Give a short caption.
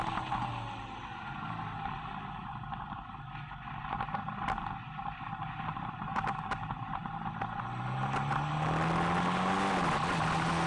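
Motorcycle engine heard from on board while riding downhill.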